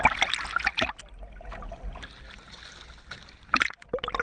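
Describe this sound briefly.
Water splashing and gurgling at the waterline, heard from a camera dipping in and out of the sea.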